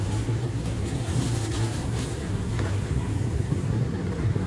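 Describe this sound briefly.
Steady low rumble of road traffic, with a few light clicks and clinks from utensils and plastic bags at the soup cart.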